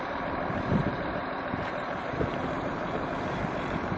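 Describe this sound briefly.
Steady drone of a nearby motor vehicle's engine.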